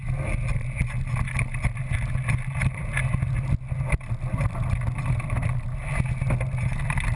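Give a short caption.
Wind rumbling over a mountain bike's mounted action camera while riding a rough dirt trail, with a constant patter of small rattles and knocks from the bike and its knobby tyres over stones and ruts.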